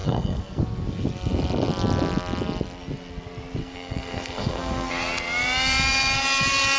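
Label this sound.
model airplane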